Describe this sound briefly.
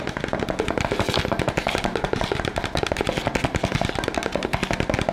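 Fast fingertip tapping on a black plastic tub held right at the microphone: a dense, continuous stream of quick taps.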